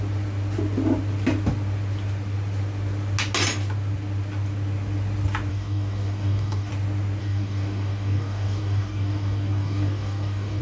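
A few scattered clinks and knocks of kitchenware, a metal spoon set down on a cutting board and a plastic bowl being handled, the loudest about three seconds in, over a steady low hum.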